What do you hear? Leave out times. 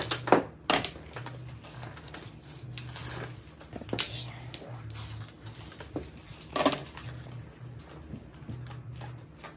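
Mahjong tiles clicking and knocking on the table as they are drawn and discarded: sharp, scattered clacks at irregular intervals over a low hum.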